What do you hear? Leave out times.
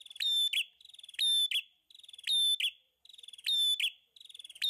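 Ashy tailorbird calling.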